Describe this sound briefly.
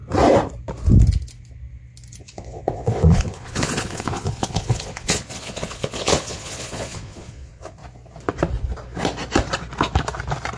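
Hands opening a 2018 Topps Gallery blaster box and tearing open its foil card packs: sharp crackling and tearing of the wrappers with clicks of cardboard.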